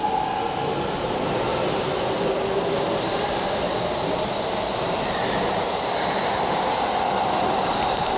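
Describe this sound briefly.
Keikyu 1500-series local train pulling into the platform.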